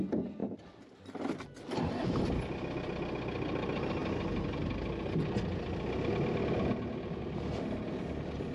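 A couple of knocks, then a vehicle engine starts a little under two seconds in and runs steadily.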